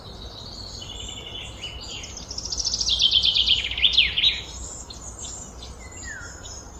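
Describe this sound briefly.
Wild birds singing.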